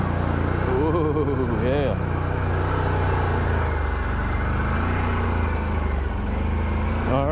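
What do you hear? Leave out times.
Can-Am Renegade 1000 XMR ATV's V-twin engine running under load in four-wheel-drive low, pulling through a deep mud puddle.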